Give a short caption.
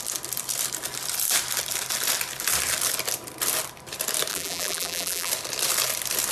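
Clear plastic film packaging crinkling and crackling as hands unwrap a rolled diamond painting canvas.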